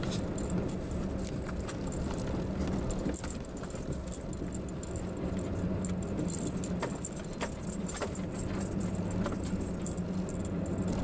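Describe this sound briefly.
A vehicle driving slowly over a rough, muddy dirt track, heard from inside the cab: a steady engine and road hum with frequent small rattles and jangling clicks as the cab bounces over the ruts.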